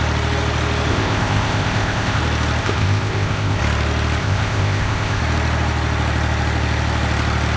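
Al-Ghazi tractor's diesel engine running steadily, heard up close from the driver's seat while it pulls disc harrows over tilled soil. The engine note shifts slightly about three and a half seconds in.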